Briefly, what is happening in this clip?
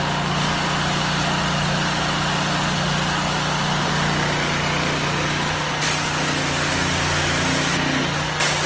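Engine-driven hot-water pressure washer running with the spray wand's trigger held open, bleeding trapped air out of the pump: a steady engine tone under a loud hiss of spray, with two brief breaks.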